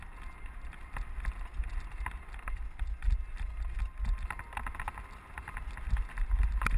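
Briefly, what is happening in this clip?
A 29er mountain bike clattering and rattling at speed down a rough dirt trail, with wind buffeting the helmet-mounted camera's microphone.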